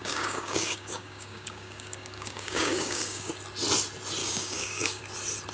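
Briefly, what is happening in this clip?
Close-up mouth sounds of eating fish head: irregular biting and chewing with wet smacks and clicks.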